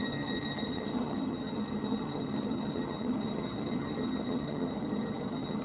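Stationary Class 442 electric multiple unit standing at the platform, its onboard equipment giving a steady hum with several held tones. A high-pitched whine cuts out about half a second in.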